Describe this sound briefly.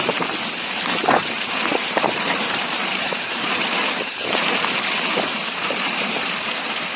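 Mountain bike rolling fast down a dirt forest trail: a steady rush of tyre and riding noise on the bike-mounted camera.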